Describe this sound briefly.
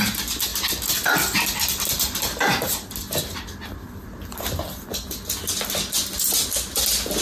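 Two small dogs play-fighting, giving short yips and whimpers.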